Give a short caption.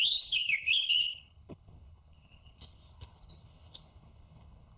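Orange-headed thrush singing loudly in five phrases of rapid, varied high notes.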